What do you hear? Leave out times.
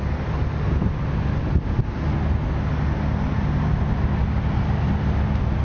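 A moving open-top double-decker bus.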